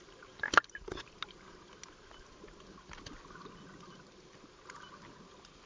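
Underwater sound on a snorkelling camera: a steady wash of water, with two sharp clicks or knocks about a second in and scattered faint ticks after.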